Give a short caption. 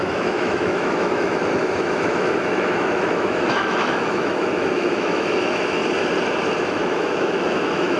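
SR.N4 cross-Channel hovercraft running steadily, the even rush of its gas turbines and propellers.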